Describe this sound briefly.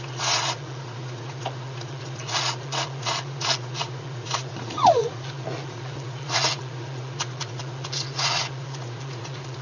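Slurping and chewing of cold kimchi-broth noodles.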